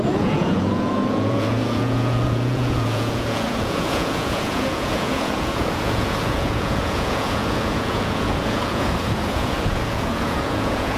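Wake boat engine revving up as it pulls a rider out of the water, then running steadily. Rushing wake water spray and wind buffeting the microphone are heard throughout.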